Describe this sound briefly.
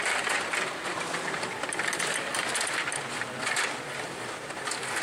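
A Stiga table hockey game in play: its plastic rods and players rattling and clacking in rapid, irregular clicks.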